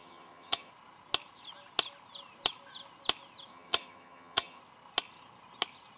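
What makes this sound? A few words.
korhaan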